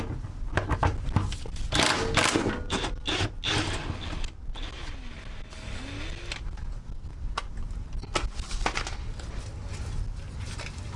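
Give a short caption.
Ratchet and socket working the drive shaft center support bearing bolts on a 2009 Subaru Outback.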